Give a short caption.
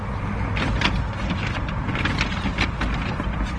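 Car running, a steady low rumble heard inside the cabin, with a run of clicks and rustles as things are handled in a purse and a shopping bag.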